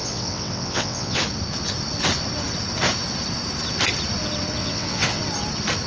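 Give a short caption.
Steady high insect chirring.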